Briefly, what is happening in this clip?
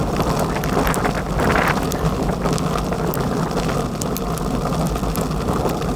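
Bicycle riding through hail: a steady low rumble from the ride with many small, irregular ticks of hailstones striking the handlebar-mounted camera and the bike.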